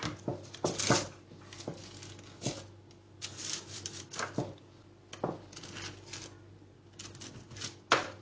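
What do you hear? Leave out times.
Metal spoon pressing and scraping ground beef into a round patty cutter on baking paper over a metal baking tray: irregular small taps, clicks and scratches with crinkles of the paper.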